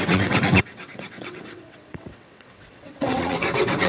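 Hacksaw blade cutting through a white plastic drain pipe in quick back-and-forth rasping strokes. The sawing stops under a second in and starts again about three seconds in.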